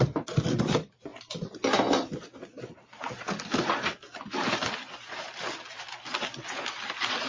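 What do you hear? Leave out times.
Cardboard shipping box being opened: scattered short scrapes and rustles of the cardboard and flaps.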